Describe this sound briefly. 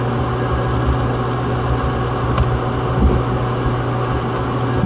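Typing on a computer keyboard: irregular key clicks over a steady low hum.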